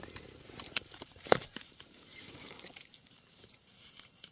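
Rustling and crackling of forest-floor litter being disturbed, with a few sharp snaps, the loudest about one and a half seconds in, then quieter rustling.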